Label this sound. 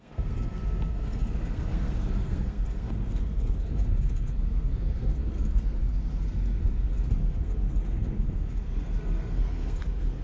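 vehicle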